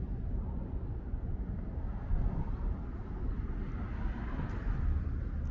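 Montreal metro train running on its rubber tyres, a steady low rumble that swells briefly about four seconds in.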